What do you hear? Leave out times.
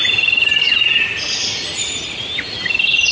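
Several birds chirping and singing, with quick trills and short whistled notes overlapping throughout.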